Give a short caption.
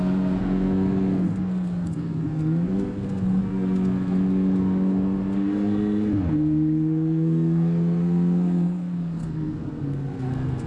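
Volkswagen Golf Mk5 GTI's turbocharged 2.0-litre four-cylinder engine pulling hard at high revs, heard from inside the cabin.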